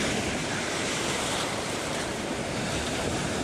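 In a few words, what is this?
surf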